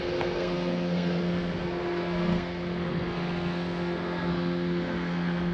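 Motorboat engine running at a steady speed, a low hum that holds one even pitch.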